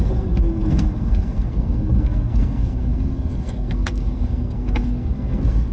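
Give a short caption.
A car driving slowly, heard from inside the cabin: a steady low road rumble, with the engine's hum rising and falling in pitch as the car speeds up and eases off.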